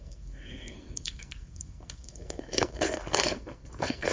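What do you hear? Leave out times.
Close-up eating sounds.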